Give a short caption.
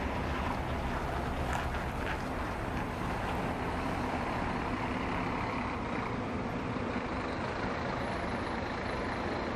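Diesel engine of a Scania-chassis Modasa Zeus 3 double-decker coach running steadily.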